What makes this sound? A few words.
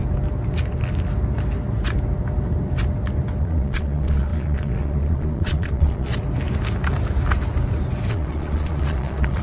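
knife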